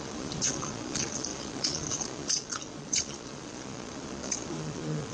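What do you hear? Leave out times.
Close-miked chewing with the mouth closed.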